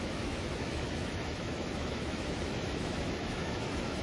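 Alaknanda river in flood: fast, muddy floodwater rushing in a steady, even roar of water noise.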